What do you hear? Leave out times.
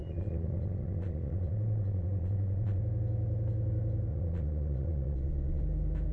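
Cold start of a Ram pickup's Hemi V8.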